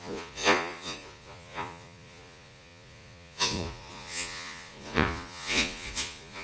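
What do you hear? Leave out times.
Plain weaving on a wooden rigid heddle loom: a stick shuttle sliding through the warp threads with a rasping rub, and the heddle knocking sharply as it is shifted between up and down and beaten against the cloth. The rubs and knocks come in irregular rounds, with quieter gaps between.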